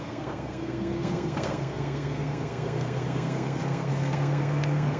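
Car engine running and road noise heard from inside the cabin as the car drives along, a steady low hum that grows gradually louder.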